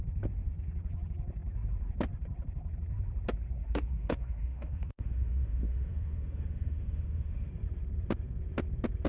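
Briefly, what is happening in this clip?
A steady low rumble throughout.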